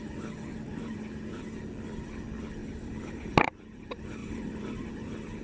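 Small engine of a motorized outrigger banca running steadily with an even hum. A single sharp knock sounds about three and a half seconds in.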